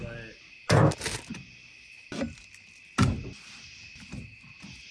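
Knife and meat knocking on a wooden cutting board: three sharp knocks in the first few seconds, then lighter taps as the cooked meat is sliced near the end. Crickets chirr steadily behind.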